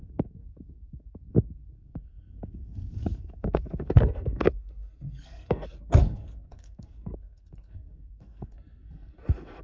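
Someone climbing down out of a truck cab and walking away: knocks, scrapes and handling rustle, with the loudest thunk about six seconds in, over a low steady throb. Single knocks follow as they walk on sandy gravel.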